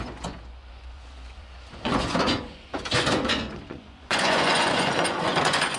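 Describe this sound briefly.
Clanking and knocking of metal car parts being handled.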